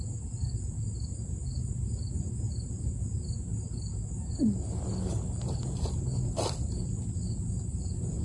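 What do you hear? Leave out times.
Outdoor summer insect chorus, typical of crickets: a steady high-pitched trill with a regular pulsing chirp running underneath. One brief, sharp, louder sound comes late on, along with a few faint clicks.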